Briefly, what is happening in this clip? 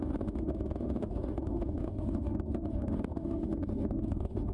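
Falcon 9 rocket's nine Merlin 1D engines during ascent.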